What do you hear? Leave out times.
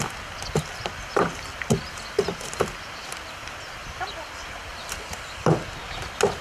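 Horse's hooves knocking on a podium of wooden pallets as it steps up onto it and shifts its feet.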